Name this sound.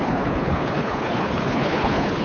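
ocean surf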